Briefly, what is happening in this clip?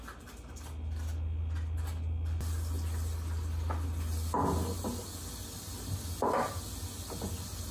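Household handling noises: scattered knocks and clatter.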